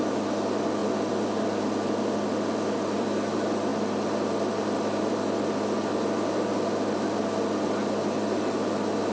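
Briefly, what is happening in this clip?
Small tour plane's propeller engine droning steadily in cruise flight: a constant low hum over a rushing noise, unchanging throughout.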